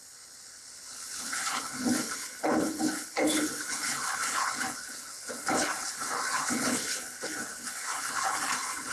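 A thick masala of chilli powder and asafoetida sizzling in oil in a pot while a wooden spatula stirs and scrapes through it, with a few sharper scrapes or knocks of the spatula against the pot.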